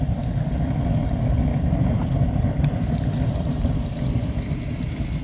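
Water simmering in a Turkish double teapot on a wood-burning stove, a steady rushing rumble with faint crackles from the fire.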